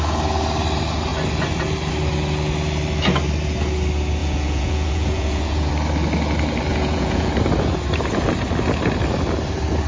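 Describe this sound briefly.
2008 Takeuchi TB145 mini excavator's diesel engine running steadily while the arm and bucket are worked, the engine note shifting as the hydraulics take load.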